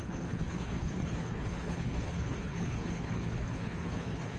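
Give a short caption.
NJ Transit double-deck MultiLevel passenger coaches close by, giving a steady low rumble with a constant hum.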